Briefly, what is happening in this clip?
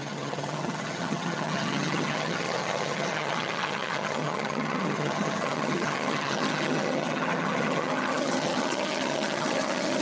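Helicopter passing, a steady pitched drone over rushing noise.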